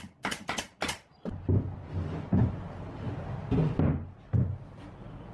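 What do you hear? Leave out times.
Pneumatic brad nailer firing nails into plywood edges.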